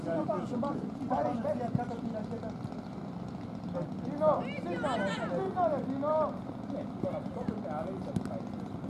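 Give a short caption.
Outdoor voices and shouts of players and spectators at a youth football match.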